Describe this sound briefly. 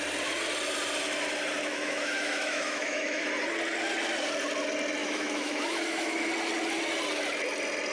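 Radio-controlled model tank driving: its electric drive motors whine, rising and falling in pitch as it changes speed, over a steady rasping clatter from the running gear and tracks.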